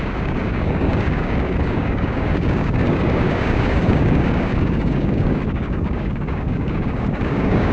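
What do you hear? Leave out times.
Wind noise from air rushing over the microphone of a camera mounted on a radio-controlled Radian glider in flight.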